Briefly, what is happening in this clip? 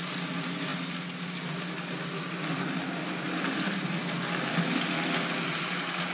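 Model train running on a small oval of track.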